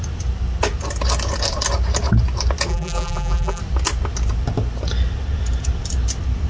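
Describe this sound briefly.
Small screwdriver driving screws back into a laptop's aluminium bottom cover: faint, scattered light clicks and ticks of the driver tip on the screws and metal.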